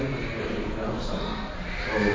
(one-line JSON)
{"title": "–CHUNG SHAN CREATIVE HUB, Taipei - In the lobby", "date": "2014-02-08 15:16:00", "description": "Sound of the Art Forum's activities, Sound indoor restaurant, Binaural recordings, Zoom H4n+ Soundman OKM II", "latitude": "25.06", "longitude": "121.52", "timezone": "Asia/Taipei"}